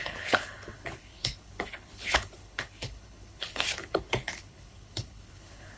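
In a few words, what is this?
playing cards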